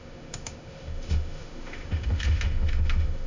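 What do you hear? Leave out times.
Scattered keystrokes on a computer keyboard and mouse clicks, with a few dull low thuds.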